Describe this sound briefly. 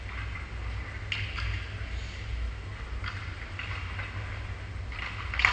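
Ice hockey rink sound: skate blades scraping on the ice, with a few sharp clacks of sticks or puck.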